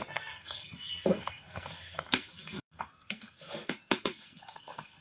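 Scattered light clinks and knocks of a metal tiffin box and cooking pot being handled as the box is lifted off the heat.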